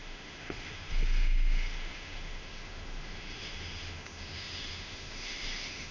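Six-seat detachable chairlift passing a lift tower: a sharp click about half a second in, then a brief low rumble as the chair's grip runs through the tower's sheave train, followed by a faint hiss.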